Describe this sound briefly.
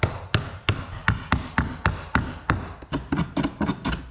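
A CNC router spindle running steadily while cutting plywood.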